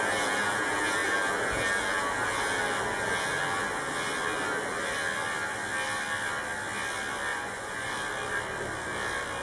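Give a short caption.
Chris King ISO rear hub freewheeling: the Ring Drive freehub's ratchet teeth click so fast that they merge into a high, continuous buzz, slowly getting quieter as the spinning wheel coasts down.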